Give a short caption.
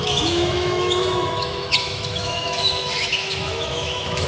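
A basketball dribbled on a hardwood court during live play.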